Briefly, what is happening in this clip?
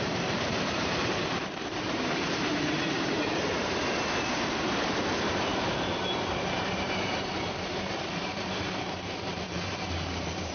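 Empty autorack freight cars rolling past at close range: a steady rumble and clatter of steel wheels on rail, with wheel squeal coming and going.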